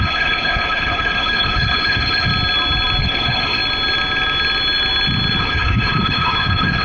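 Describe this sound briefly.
Railway level-crossing warning bell ringing steadily, the signal that a train is approaching.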